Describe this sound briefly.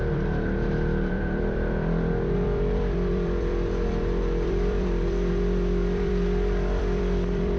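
Off-road vehicle engine running under throttle while riding, its note shifting up and down.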